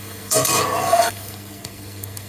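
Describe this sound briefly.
Egg and bread frying quietly in a nonstick pan, broken by sharp clicks and knocks of chopsticks and utensils against the pan and a plate.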